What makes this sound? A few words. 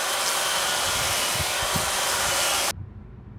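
power tool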